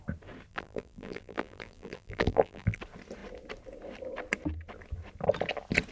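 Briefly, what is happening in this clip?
Close-miked crunching and chewing of a rice-oat cookie.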